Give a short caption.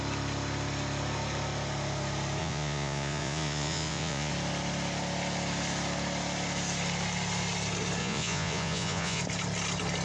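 A small water pump running with a steady hum.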